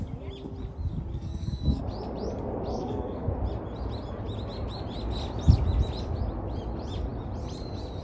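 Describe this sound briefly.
Small birds chirping and calling over and over, over a steady low background rush.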